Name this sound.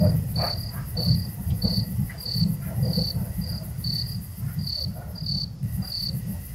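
cricket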